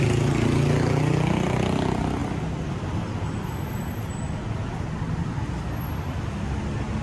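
Road traffic in a city street: a motor vehicle passes close by in the first two or three seconds, its engine pitch falling as it goes, then steady traffic noise carries on.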